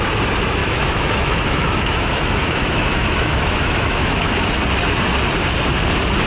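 Water jets of the Potop (Deluge) fountain spraying over its sculpture and splashing into the basin: a steady rushing hiss.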